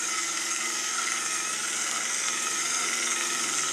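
Small model steam engine from a Krick Victoria steam boat running fast on compressed air: a rapid, steady chuffing with hissing air. The engine has just been freed from seizure and is still stiff, running roughly and unable to run slowly.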